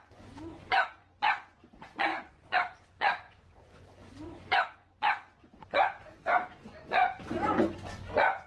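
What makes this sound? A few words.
dog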